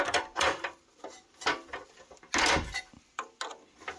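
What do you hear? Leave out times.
A vintage pressed-steel Tonka toy truck's wheels being handled and turned on their rusty axles, giving rattles and sharp metallic clicks in two stretches of irregular bursts.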